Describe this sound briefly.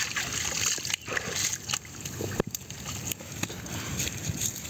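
Water splashing and sloshing as a person wades through a shallow, muddy creek, the body pushing through the water with frequent sharp splashes.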